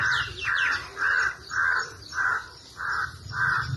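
A crow cawing in a steady series, about eight caws at nearly two a second, with a few faint chirps of small birds near the start.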